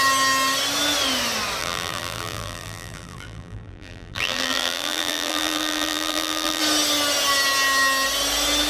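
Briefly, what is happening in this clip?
Seoul Handy 25C electric-hydraulic rebar cutter working two cutting cycles on 20 mm round steel bar. Each time its motor and pump start abruptly with a loud, steady whine.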